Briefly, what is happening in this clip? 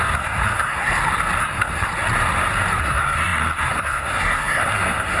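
Kyosho Blizzard SR RC snowcat's dual electric motors and gear drives running steadily as it crawls through snow, recorded up close from on board, with a faint whine that wavers in pitch as the speed changes.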